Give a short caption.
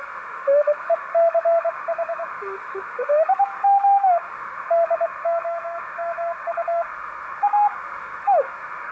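Homebuilt single-board superheterodyne receiver being tuned across the 80-metre amateur band. Band hiss is heard with whistling beat tones that slide up and down as the dial turns.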